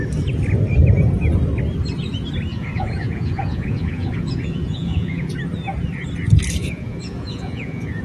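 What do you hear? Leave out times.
Birds chirping throughout: many short calls that rise and fall in pitch, over a steady low rumble of outdoor background noise.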